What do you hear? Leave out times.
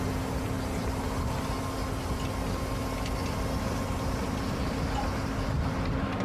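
Electric slide-out mechanism of a fifth-wheel RV running with a steady motor hum as the slide retracts.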